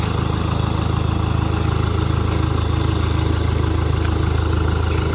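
Lifted Hyundai Terracan SUV's engine idling steadily.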